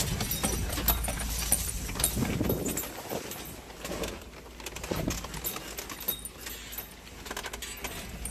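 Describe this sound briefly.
UAZ 452 van driving slowly down a rough dirt track: a steady low engine and drivetrain rumble under frequent knocks and rattles from the body and loose items as it goes over bumps.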